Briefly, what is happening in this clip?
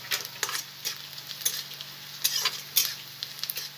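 A metal spatula scraping and stirring chopped onions frying in oil in a kadai: irregular scrapes and clicks against the pan over a steady sizzle as the onions lightly brown.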